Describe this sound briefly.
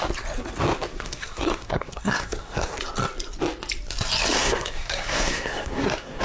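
Shaved ice coated in passion fruit pulp being bitten and chewed, a dense stream of crisp crunches.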